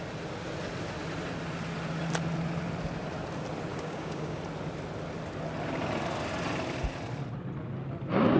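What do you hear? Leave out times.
Engines running across several cut-together clips: a steady engine drone.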